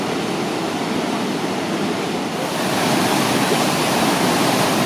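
Fast-flowing stream rushing over a small weir. About two and a half seconds in it changes to a louder, brighter rush of churning whitewater from a standing river wave used for surfing.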